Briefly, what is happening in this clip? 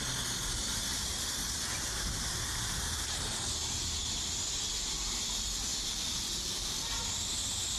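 Road traffic running past close by.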